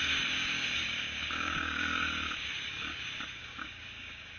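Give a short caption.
Yamaha ATV engine running steadily under throttle, heard from the rider's helmet.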